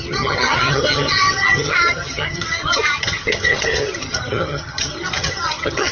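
Indistinct voices of people talking and calling out, with no clear words.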